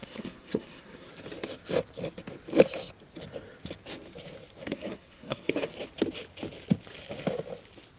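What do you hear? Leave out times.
Old pleated cabin air filter being pulled out of its plastic housing under a Volkswagen Scirocco's dashboard: irregular crinkling, scraping and clicking of the filter's pleats and frame against the plastic.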